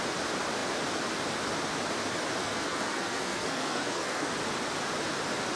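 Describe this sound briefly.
Water rushing through a dam, a steady unbroken roar of falling and flowing water.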